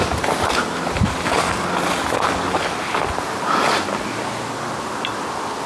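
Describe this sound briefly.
Footsteps through long grass and weeds, the stems brushing and rustling.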